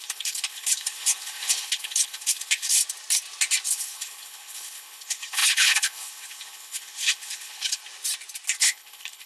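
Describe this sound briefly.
Polystyrene float rubbed over a fresh lime plaster wall: a scratchy, gritty scraping, as small stones left in the lime scratch the surface.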